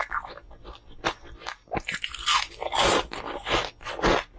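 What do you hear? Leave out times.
Ice being bitten and chewed, cracking between the teeth in a dense run of sharp crunches.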